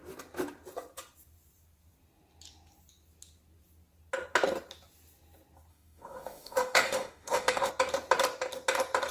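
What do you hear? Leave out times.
Valve cover bolts being turned in with a nut driver: several bursts of quick, light metallic clicking and scraping, with pauses between them.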